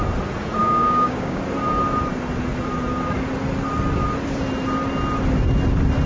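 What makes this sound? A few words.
reversing alarm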